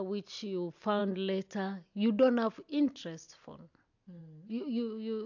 Hoetmar, Germany - Now, Ive come home...
Maryann followed her love, and then-husband to Germany. She left behind a well-loved life-style and culture and a functioning life. There were a number of years that she even regretted leaving – as she tells us in reflection. But, Maryann grew strong on the challenges, and moved on to strengthen others: “the things that worried me, are the things I can make someone else strong from”.... and where she is now, she says, she has come home...
the entire interview is archived here: